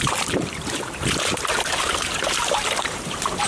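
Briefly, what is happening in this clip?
Golden retriever puppies wading and splashing through shallow water, with water sloshing and many small irregular splashes.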